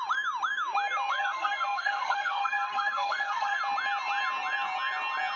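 Several weather radios alarming at once for a severe thunderstorm warning. One gives a siren-like sweep about three times a second. About half a second in, others join with steady and beeping alert tones.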